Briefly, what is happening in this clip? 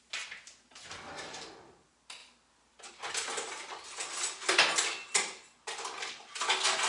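Someone rummaging through a kitchen utensil drawer.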